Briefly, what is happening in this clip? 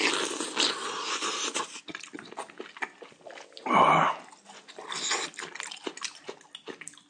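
Close-miked eating of spicy jjamppong noodle soup: wet slurps of noodles and broth and chewing, with many small clicks and a few longer slurps.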